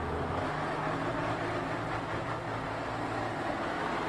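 Off-road vehicle engine running steadily, with a loud rushing noise over it. The sound starts abruptly.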